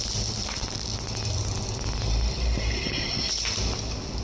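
Glass marbles rolling across a hard polished floor and clacking into a heap of other marbles: a rapid run of sharp clicks with a high glassy ring, thickest in the first second and again in a louder cluster about three and a half seconds in.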